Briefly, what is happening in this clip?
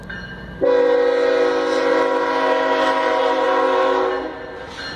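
Air horn of a CSX GE ET44AH freight locomotive sounding for a grade crossing.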